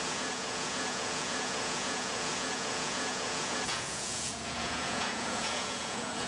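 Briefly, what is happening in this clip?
Factory machinery noise on a steel hot-forming line.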